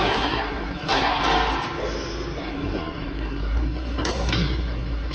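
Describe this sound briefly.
Stick (arc) welding on steel square tubing: the arc crackling and hissing, swelling and fading in surges.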